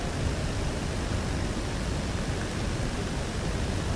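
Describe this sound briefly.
Steady hiss and background noise of an outdoor field recording played back, with no knocks or calls standing out.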